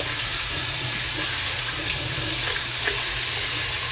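Kitchen faucet running steadily into a stainless steel sink, with hands being washed under the stream.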